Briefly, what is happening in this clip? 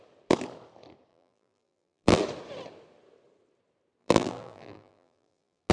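Class B 25-shot mixed-colours-with-strobes firework cake firing.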